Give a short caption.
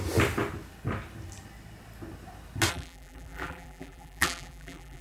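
A cat pawing at and stepping on a feather wand toy on a wooden floor: scattered light knocks and taps from the toy's plastic handle and the paws on the boards, about ten in all.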